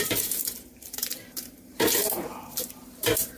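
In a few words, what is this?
tongs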